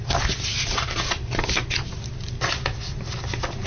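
Page of a paperback picture book being turned and handled: a string of crisp paper rustles and flicks, thickest in the first two seconds.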